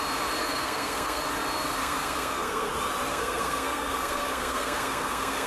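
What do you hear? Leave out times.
Wonder electric paint spray gun, a compressor-free electric sprayer, running steadily while spraying paint onto the wheels.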